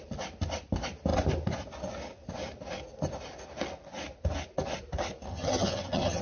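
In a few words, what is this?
spatula in bowl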